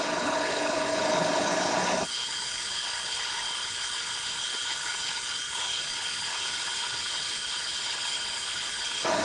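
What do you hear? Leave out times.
Milling machine spindle running a Wohlhaupter UPA 1 boring head, its boring bar taking a light 0.1 mm boring cut: a steady machine hum with a whine.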